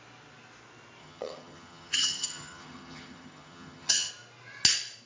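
Metal fork clinking against dishes: four sharp clinks, the first about one and a half seconds in.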